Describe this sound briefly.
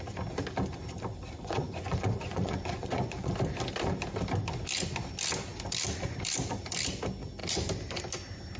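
Hand socket ratchet clicking in short runs with pauses, as the nuts on the bolts holding the rubber auger paddles are tightened.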